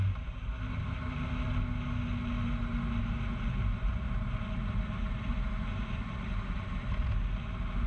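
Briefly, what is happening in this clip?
A road vehicle's engine running while it is driven along at a steady pace, with a strong low rumble of wind and road noise.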